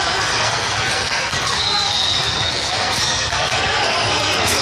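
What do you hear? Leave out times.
Basketball game sounds in a large echoing hall: a ball being dribbled on a plastic-tile sport court, with indistinct voices of players and spectators and short high squeaks now and then.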